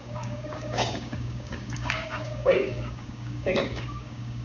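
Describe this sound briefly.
Dog whining in thin, wavering high whines.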